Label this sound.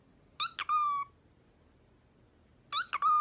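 cockatiel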